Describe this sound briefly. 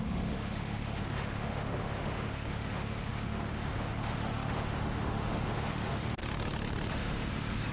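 An ATV engine runs steadily as it tows a sled across snow-covered ice. Under the engine tone there is a constant rush from the sled sliding over the snow and from wind.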